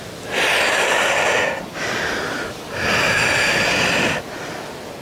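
A woman breathing hard from exertion during a kneeling hip-thrust exercise: two long, noisy breaths of about a second and a half each, then a shorter, softer one near the end.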